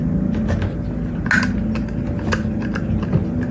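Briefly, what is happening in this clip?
Small metallic clicks and taps of a screwdriver working the grip-module screws of a Staccato P pistol and the gun being turned in the hands.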